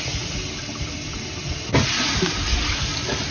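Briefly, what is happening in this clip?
A few knocks and clatters of containers being handled.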